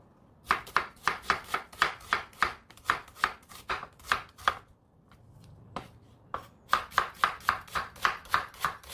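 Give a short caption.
Chef's knife slicing an onion on a wooden cutting board.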